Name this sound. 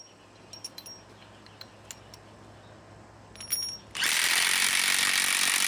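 impact wrench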